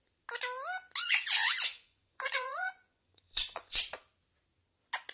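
Indian ringneck parakeet calling in squeaky, gliding notes: a few rising calls over the first couple of seconds and another about halfway, then two sharp knocks, then a quick run of short chirps near the end.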